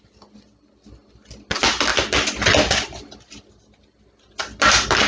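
A deck of tarot cards being shuffled by hand: two bursts of quick, rattling card flicks, each lasting a second or two, with a short pause between.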